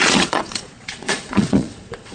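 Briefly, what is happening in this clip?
A cardboard trading-card box and its packaging being handled.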